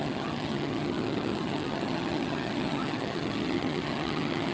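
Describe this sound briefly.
Steady rushing noise that holds an even level throughout, with no distinct events.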